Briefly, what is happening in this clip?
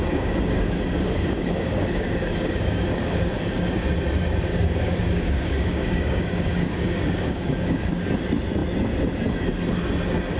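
Railroad tank cars of an ethanol freight train rolling past at steady speed: a continuous rumble of steel wheels on rail, with faint steady high tones running over it.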